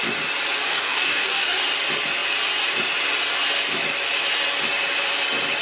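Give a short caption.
Hamilton Beach electric hand mixer running at a steady speed, its beaters whipping a liquid mix of instant coffee, sugar and hot water that is just starting to thicken. A constant motor whine, with a short low knock now and then.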